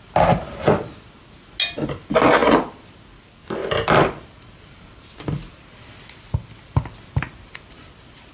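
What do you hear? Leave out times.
Gloved hands handling a shaker of chocolate sprinkles and a squeeze sauce bottle.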